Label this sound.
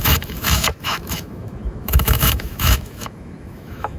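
scraping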